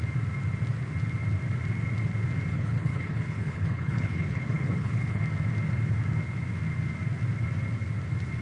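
Lockheed C-5 Galaxy's four turbofan jet engines running as the aircraft flies overhead: a loud, steady deep rumble with a thin steady whine above it.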